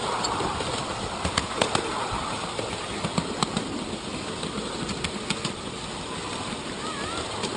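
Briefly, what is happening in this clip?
Miniature railway train rolling along 7¼-inch gauge track: a steady rumble of wheels on rail with irregular sharp clicks.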